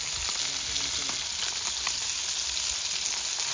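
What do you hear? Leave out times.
Fish frying in hot oil in a pan.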